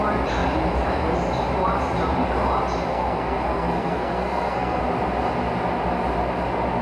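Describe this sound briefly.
Alstom Metropolis metro train heard from inside the carriage while running between stations in a tunnel.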